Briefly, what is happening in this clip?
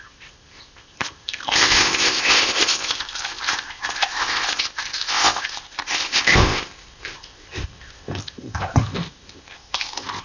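Crunchy eating close to the microphone.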